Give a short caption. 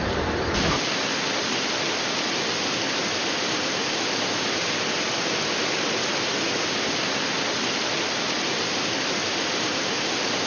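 Steady rushing of water churned by surface aerators in a wastewater treatment plant's aeration basins.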